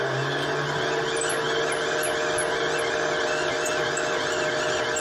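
Hand-cranked Hitachi insulation tester's generator whirring at a steady pitch as it is cranked, held at the speed where its 250 V setting puts out just under 300 V.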